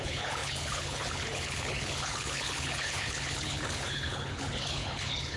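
Water splashing and trickling in a plastic basin as a small child's hands move toy trucks through it, with small irregular splashes.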